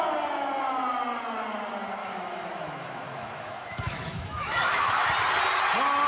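A public-address announcer's long, drawn-out shouted call: one held voice, sliding slowly down in pitch for about four seconds. About three and a half seconds in it gives way to a few low thumps and a burst of crowd cheering.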